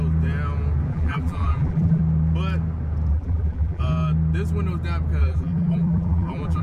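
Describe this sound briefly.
Steady low drone inside a moving car's cabin, with a man's voice over it.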